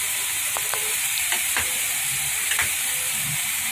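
Pork pieces faintly sizzling as they fry dry in a pot, rendering in their own fat with no oil added, with a few small ticks.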